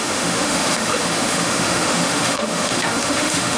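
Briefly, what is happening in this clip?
Metal scraper spreading and pressing fish-cake paste on a plastic board, with scattered scrapes and clicks over a steady hiss.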